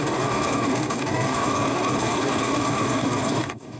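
Necchi 102D electric sewing machine stitching through fabric at a steady speed. It slows briefly about a second in and stops near the end.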